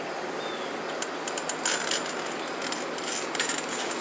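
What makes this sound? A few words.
ambience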